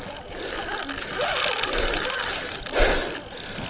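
Spinning reel worked during a fight with a big white sturgeon, its gears and drag clicking and whirring in uneven spells, loudest a little past the middle.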